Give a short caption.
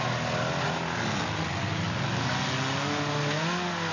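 Several compact demolition-derby cars revving their engines hard and unevenly, the pitches rising and falling over each other as they accelerate and ram around a mud pit.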